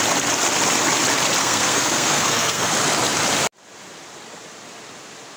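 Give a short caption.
River water cascading and rushing between boulders close up, a loud, steady rush.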